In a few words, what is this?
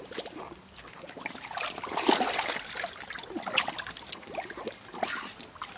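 water splashing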